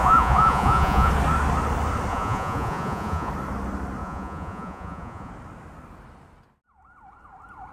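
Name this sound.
police siren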